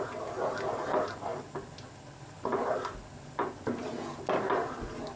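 A wooden-handled spoon stirring thick, nearly finished rice pudding (kheer) in a pan, with soft scrapes and light knocks against the pan about once a second.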